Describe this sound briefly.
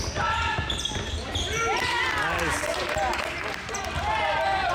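Basketball game sounds: players and people courtside calling out, over a basketball bouncing on a hardwood court.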